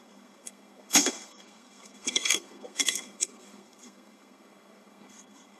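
A single shot from an Airmaks Krait L .22 pre-charged pneumatic air rifle, one sharp crack about half a second in. About a second later come two short runs of metallic clicking and rattling.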